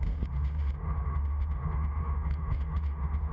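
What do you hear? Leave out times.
Wind buffeting the microphone of a camera on a road bicycle speeding downhill: a loud, steady low rumble.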